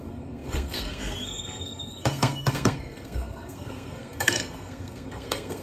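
A metal spoon scooping coconut sugar from a glass jar, with a few sharp clinks and knocks against glass, and a short rising squeak about a second in. The jar's plastic lid is handled near the end.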